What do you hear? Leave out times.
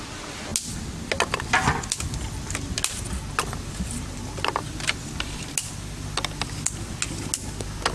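Wood fire in a clay stove crackling, with sharp, irregular pops and cracks over a low steady rumble.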